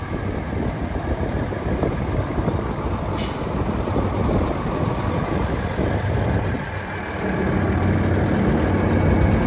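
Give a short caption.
Mack diesel engine of a 1973 Mack T-600 truck idling steadily.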